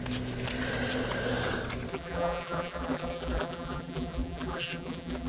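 Playing cards handled close to the microphone: quick small clicks and taps, with a brief rustling riffle about two and a half seconds in.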